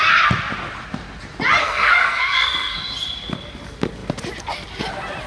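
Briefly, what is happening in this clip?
Children calling and shouting during a futsal game, with several sharp thuds of the ball being kicked on artificial turf.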